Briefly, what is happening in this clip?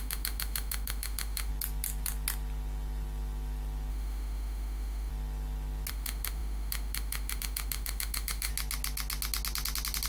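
Super EZ Graver handpiece hammering a 120-degree carbide graver into 304 stainless steel. It goes in two runs of strikes.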